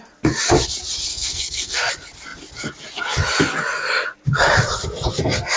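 Wet cloth wiping and rubbing over the soapy plastic body of a semi-automatic washing machine in repeated scrubbing strokes, with a short break about four seconds in.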